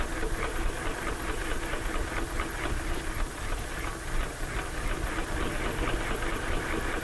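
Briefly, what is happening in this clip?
Sewing machine running steadily, stitching a seam that joins a skirt to a bodice.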